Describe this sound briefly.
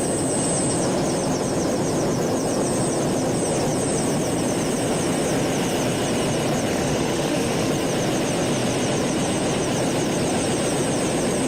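Helicopter engine and rotor running, a loud steady din.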